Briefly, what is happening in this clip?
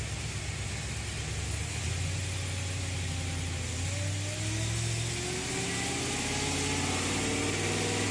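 GM LS V8 on an engine dynamometer, idling.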